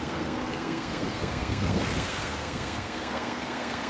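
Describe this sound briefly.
Ocean surf washing and splashing over a rock seawall, with wind buffeting the microphone.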